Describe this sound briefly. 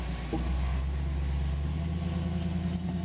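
Jeep CJ-6 rock crawler's engine running at low speed, pushed up in several long swells of throttle and eased back toward idle in between as it climbs a rock ledge.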